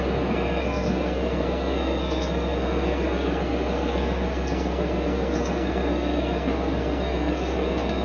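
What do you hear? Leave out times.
Long Island Rail Road diesel train running steadily with a constant low engine drone.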